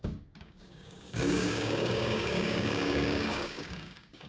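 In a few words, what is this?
electric fillet knife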